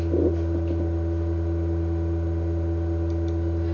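Steady electrical hum from the recording setup, with a few faint computer mouse clicks in the first second.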